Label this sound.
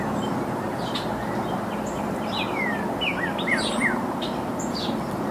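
birds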